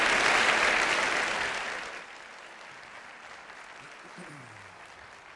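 Theatre audience applauding, loud at first and dying away about two seconds in.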